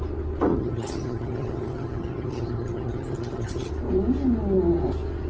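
A newborn baby fussing with a short, wavering whimper about four seconds in, over a steady low hum. A single short knock sounds less than a second in.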